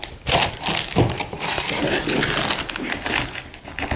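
Rustling and crinkling with short light knocks and clicks, as materials are handled and rummaged through by hand.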